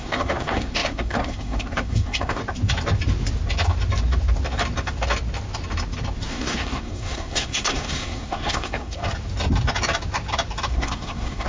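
Small screws being driven into a plastic TV-stand bracket with a pocket multitool: a run of light, irregular clicks and scrapes, with a louder cluster about seven and a half seconds in.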